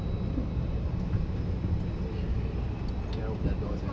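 Steady low hum of a parked airliner's cabin during boarding, with faint passenger voices and a few light clicks.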